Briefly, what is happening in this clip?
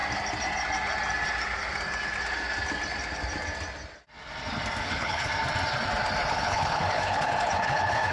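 Model Amtrak diesel locomotive's sound system playing a running diesel engine, steady with held tones that swell and fade.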